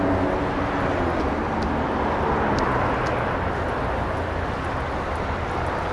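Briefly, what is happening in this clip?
Steady rumble of distant vehicles, swelling several times as something passes, with a faint humming tone during the louder swells.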